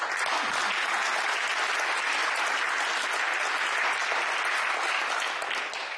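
Audience applauding, starting suddenly and easing off near the end.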